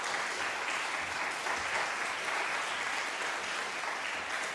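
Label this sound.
applause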